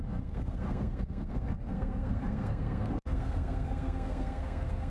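Engines of the ferry Bonaria running before departure: a steady low rumble with a constant hum over it. A brief gap about three seconds in breaks it.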